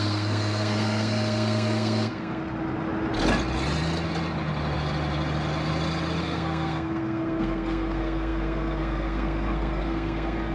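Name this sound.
diesel engine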